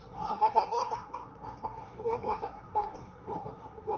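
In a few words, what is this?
child laughing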